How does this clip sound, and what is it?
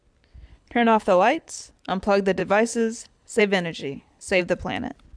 Speech > Solo speech
PSA – Save Energy
Short PSA promoting energy conservation for a better environment. Script: "Turn off lights. Unplug devices. Save energy, save the planet."